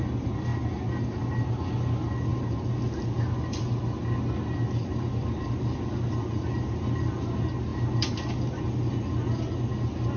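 Steady low hum and rumble of supermarket background noise along the refrigerated dairy shelves, with two faint clicks about three and eight seconds in.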